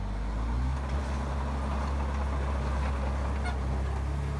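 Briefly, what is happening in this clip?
Komatsu D20P bulldozer's diesel engine working steadily, its pitch dipping and recovering several times as the load changes, with a rough clattering noise over it.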